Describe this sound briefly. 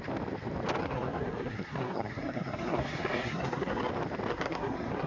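Steady wind buffeting the microphone of a passenger on a moving motorcycle, with the motorcycle's engine and road noise underneath.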